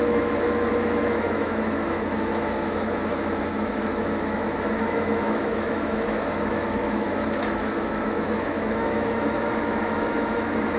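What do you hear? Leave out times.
Onboard air compressor of a stationary trolleybus running with a steady hum and whine.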